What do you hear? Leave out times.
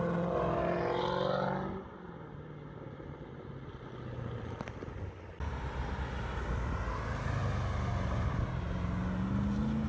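Performance car engines accelerating hard past one after another, in a series of short clips.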